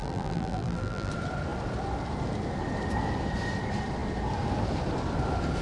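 Strong wind blowing, a steady rushing noise with a faint high whistle that comes and goes.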